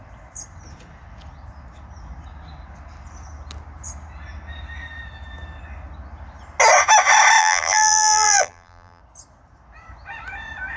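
Silver spangled Hamburg rooster crowing once, about six and a half seconds in: a crow of about two seconds that ends on a long held note, dropping off at the close. Faint clucking before and after.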